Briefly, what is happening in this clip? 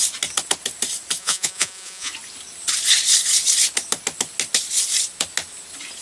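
A hand smearing and patting wet mud onto a sculpted earthen surface.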